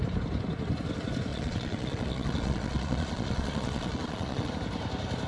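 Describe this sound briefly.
Kubota ZT single-cylinder diesel engine of a two-wheel walking tractor running steadily under load as it drags a leveller through a flooded rice field, getting slightly fainter as the tractor moves away.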